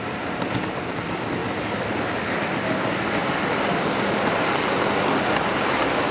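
HO scale model passenger train running past close by: the rolling noise of its wheels on the track, growing louder about halfway through as the cars go by.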